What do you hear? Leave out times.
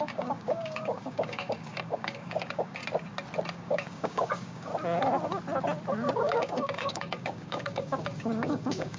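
A flock of laying hens clucking as they peck from a metal enamel pan, their beaks tapping on it in a quick, irregular run of clicks.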